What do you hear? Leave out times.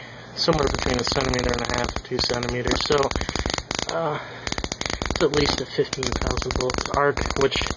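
High-voltage arcing from a Cockcroft-Walton voltage multiplier driven by a flyback plasma-globe driver: a rapid, irregular crackle of snapping sparks.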